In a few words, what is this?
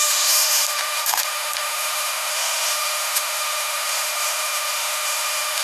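pencil on paper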